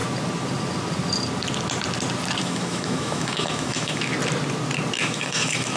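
Kitten crunching dry kibble: irregular sharp crunches in bunches, the loudest a little past the middle.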